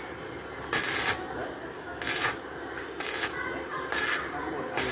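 Arc welding in short tack bursts, five in all about a second apart, each a brief hiss.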